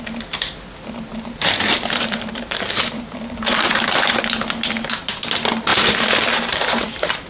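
Plastic zip-top bag crinkling as it is handled, in three spells of rustling, over a faint steady hum.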